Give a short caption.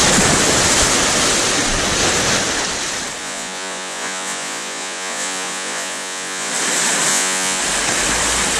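Whitewater rapids rushing and splashing close around a kayak, heard from a camera on the boat.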